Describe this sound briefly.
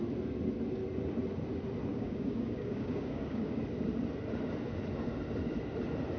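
A steady mechanical rumble with faint steady tones and some voices underneath.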